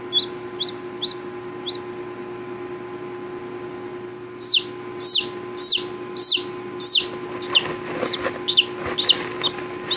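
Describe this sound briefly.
Newly hatched chick peeping.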